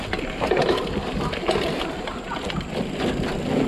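Mountain bike rolling down a rough dirt trail: tyre noise on dirt and the bike rattling over bumps, with a few sharp clicks and knocks.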